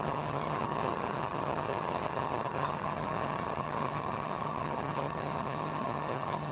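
Light rail train passing close by on street track: a steady rumble of the cars rolling over the rails, with a hum running through it.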